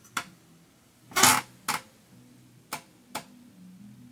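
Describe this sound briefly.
A handful of small clicks and knocks from hands handling parts and tools on a workbench, over a faint low hum.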